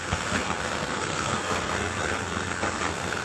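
Ground fountain firework spraying sparks with a steady hiss.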